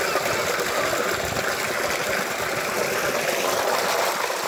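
Water running steadily out of a plastic pipe into a shallow muddy pool, an even rushing splash.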